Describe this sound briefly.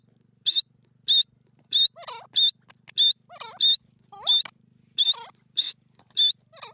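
Grey francolin calling at close range.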